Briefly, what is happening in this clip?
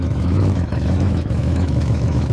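Loud engine revving.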